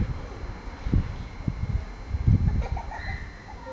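Gusty wind buffeting the microphone in irregular low rumbles, with a few faint bird calls near the end.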